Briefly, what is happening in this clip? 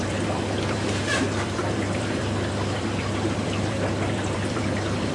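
Water trickling and splashing steadily, over a constant low hum.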